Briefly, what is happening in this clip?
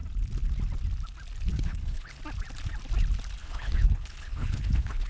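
A flock of domestic ducks quacking while foraging in shallow floodwater.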